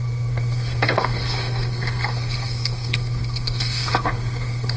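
Sheets of paper being handled and slid across a desk: a few soft knocks and short rustles, the busiest about a second in and again around four seconds, over a steady low hum.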